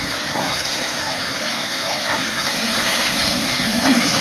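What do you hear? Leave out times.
Steam locomotive working a train away.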